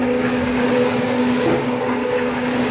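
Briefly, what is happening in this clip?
Conical dough rounder running with a steady electric-motor hum, with a few light knocks and clicks over it.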